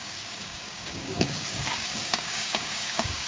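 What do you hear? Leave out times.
Hot oil sizzling in a wok as ginger fries in it, with a few sharp clicks over the sizzle.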